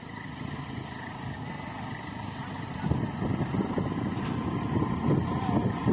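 Kubota B2741 27 HP mini tractor's three-cylinder diesel engine running under load while pulling a cultivator through the soil. It grows louder about halfway through as it comes close.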